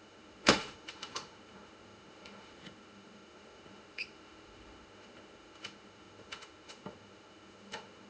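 Hands working on a laser toner cartridge: one sharp knock about a second in, then scattered lighter clicks of parts being handled. A faint steady hum runs underneath.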